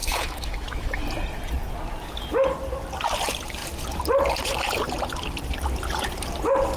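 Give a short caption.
A dog giving a string of about a dozen short cries, with water trickling and splashing at the same time.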